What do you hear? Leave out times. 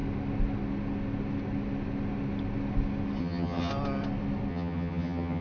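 Case IH 340 tractor's diesel engine idling steadily at standstill, heard from inside the cab.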